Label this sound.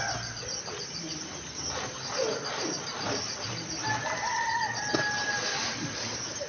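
rooster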